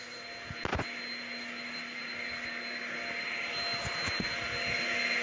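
Shark Rocket self-cleaning stick vacuum running, its motor giving a steady high whine that grows gradually louder. A couple of sharp knocks come a little over half a second in.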